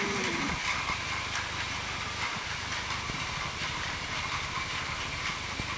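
Battery-powered Plarail toy trains running on plastic track: a steady small-motor whine with light clicks from the wheels over the track. A lower hum falls in pitch and stops just under half a second in.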